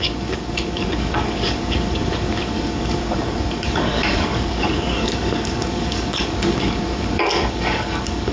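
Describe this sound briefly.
Eating sounds: chewing grilled beef intestines, with scattered clicks and knocks of a wooden spoon against a small bowl and the grill plate, over a faint steady hum.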